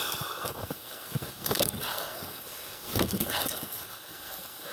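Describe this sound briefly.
An axe chopping into a dry, dead log.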